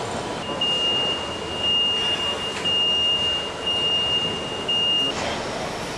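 An industrial warning buzzer gives a high, steady tone for about four and a half seconds, broken by a few short gaps, over the steady rumble of heavy machinery in a large factory hall.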